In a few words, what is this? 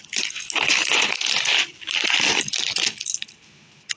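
candy wrapper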